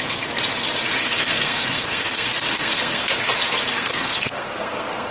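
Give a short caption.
Hot olive oil with pancetta and garlic sizzling and crackling in a pot as wet cooked spaghetti is added.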